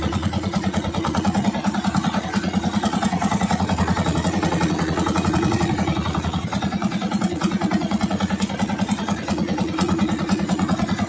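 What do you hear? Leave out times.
Motorized outrigger boat's engine running steadily at a constant speed while under way.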